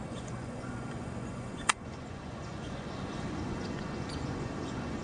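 Outdoor riverside ambience: a steady low rumble of wind and handling noise with a few faint bird chirps, broken by one sharp click a little over one and a half seconds in.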